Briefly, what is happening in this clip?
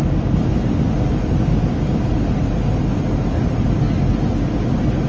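Steady cabin roar of a Boeing 737 in its climb after takeoff, heard at a window seat over the wing: engine and rushing-air noise as a deep, even rumble.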